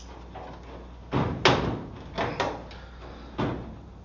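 Riveted aluminium sheet fuselage side panels knocking and clattering as they are pushed and worked together, a string of sharp knocks with the loudest about one and a half seconds in.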